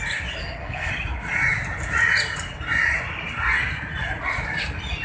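Crows cawing over and over, short harsh calls about one every half second to second, with a steady low rumble underneath.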